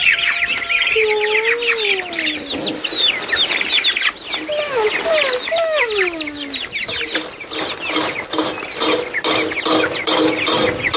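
A flock of poultry calling while feeding: many high, quickly falling peeps overlap throughout, with a few longer falling calls in the first half. A run of rapid, louder calls starts about two-thirds of the way in and runs nearly to the end.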